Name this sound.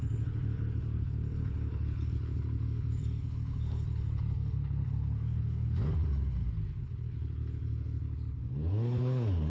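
UTV engine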